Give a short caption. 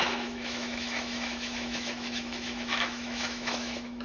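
Leather of a new Rawlings Heart of the Hide PROYM4BC catcher's mitt being handled and worked by hand on a padded bench: irregular rubbing and rustling with a few sharper knocks, over a steady low hum.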